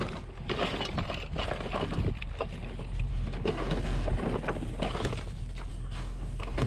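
Hands rummaging through a trash bin: plastic items, foam and coiled bungee cords knocking, clicking and rustling irregularly as they are pushed aside, over a steady low rumble.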